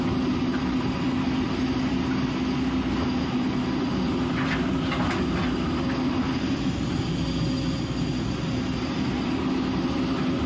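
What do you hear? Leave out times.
Diesel engine of a JCB JS220 tracked excavator running steadily under working load, a constant hum.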